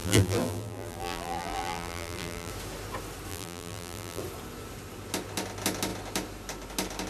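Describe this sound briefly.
A 1992 KONE traction elevator car in motion.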